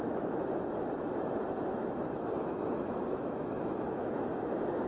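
Steady, even rush of river water pouring below a dam.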